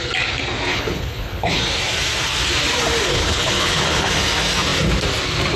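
Light handling knocks of the washing machine's rubber drain hoses and plastic parts, a few faint taps over a steady hiss.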